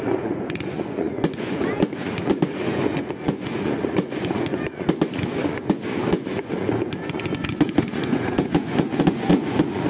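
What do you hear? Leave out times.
Fireworks display.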